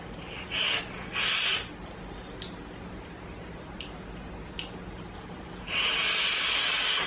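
Breathing while vaping an e-cigarette tube mod: two short breaths about half a second in, then one long hissing breath of about a second and a half from about five and a half seconds in, as vapor is blown out.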